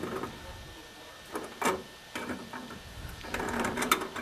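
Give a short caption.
Tongue-and-groove pliers working the chrome slip nuts of a new P-trap: irregular metallic clicks and short scraping rattles as the jaws grip and turn the nuts.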